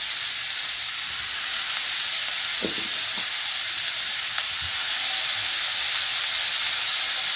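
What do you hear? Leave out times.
Raw minced-meat kebab rolls sizzling on the hot plate of an electric grill.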